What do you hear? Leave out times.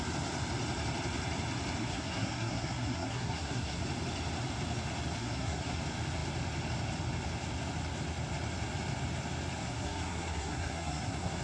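Standard TSC-513 combine harvester running steadily while harvesting paddy: a heavy diesel engine drone mixed with the clatter of its cutting and threshing machinery, with no pauses.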